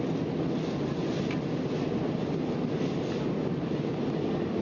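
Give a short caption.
Steady cabin noise of a jet airliner in flight: its engines and the air rushing past, an even low rush heard inside the cabin during the descent to land.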